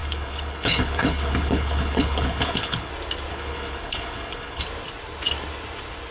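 Clicks and taps as a paint tube and a brayer are handled on a craft table, the loudest a sharp click about a second in, then a flurry of smaller taps. From about four seconds a brayer rolls paint over a gel printing plate, ticking irregularly.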